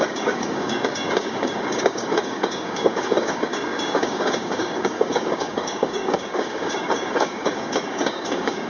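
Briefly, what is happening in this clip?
Diesel-hauled freight train passing close by at slow speed.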